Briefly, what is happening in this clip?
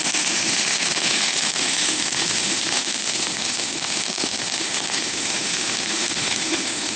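Food frying in a frying pan.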